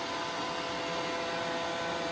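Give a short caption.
Electric air blower running steadily with a whining hum, blowing upward through a pipe to hold a ping-pong ball aloft in its airstream.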